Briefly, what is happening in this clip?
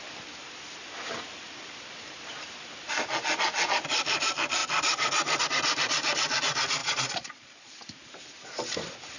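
Bamboo being sawn by hand.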